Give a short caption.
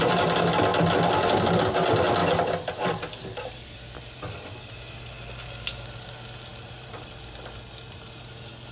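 Countertop fryer running with a steady hum while breaded green tomato slices cook.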